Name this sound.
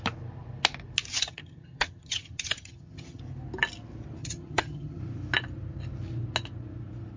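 hammer on anvil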